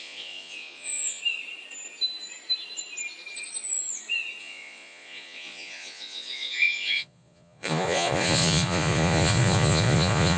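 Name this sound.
engine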